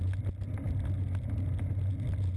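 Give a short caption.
Steady low rumble of road vibration and wind on a seat-post-mounted GoPro Hero 2 in its housing as the bicycle rides over wet pavement, with scattered faint ticks.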